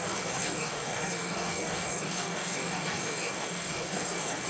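Mini rice mill running steadily: its motor and huller give a constant low hum under a dense hissing rattle, with a few sharp ticks.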